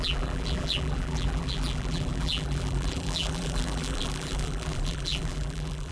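Small birds chirping in short, high calls, irregularly and several a second, over a steady low background rumble; all of it fades out near the end.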